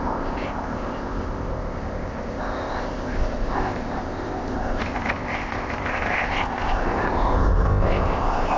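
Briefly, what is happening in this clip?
Electric dirt bike's motor whining while riding, its pitch rising and falling with speed, over a steady wind rumble on the microphone.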